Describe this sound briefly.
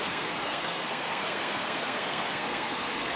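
River water rushing over shallow rocky rapids, a steady, unbroken rush.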